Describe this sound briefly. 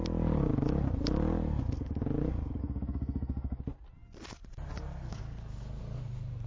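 Dirt bike engine revving up and down as the bike climbs a steep rock ledge.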